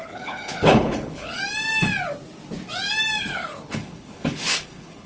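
Kitten meowing three times, a short call then two longer ones that rise and fall in pitch, with a few sharp knocks in between.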